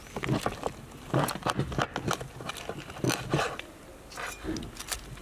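Meat cleaver chopping through tandoor-roasted chicken onto a wooden cutting board: about ten sharp, uneven chops, some in quick pairs.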